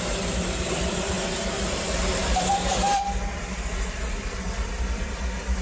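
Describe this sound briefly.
Steady hissing of steam from an 1882 Baldwin oil-fired narrow-gauge steam locomotive.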